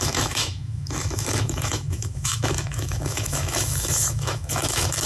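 Plastic packaging of a rolled diamond-painting canvas being handled and torn open: a loud rip at the start and another just under half a second in, then steady small crinkling.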